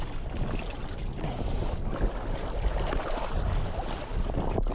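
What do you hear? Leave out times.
Steady, loud wind buffeting a GoPro's microphone, over the rush of water under a windsurf board as it sails through the waves.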